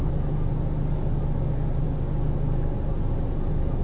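Steady low hum with a faint hiss: constant background noise with no distinct events.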